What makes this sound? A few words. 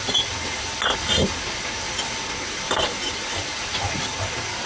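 bricks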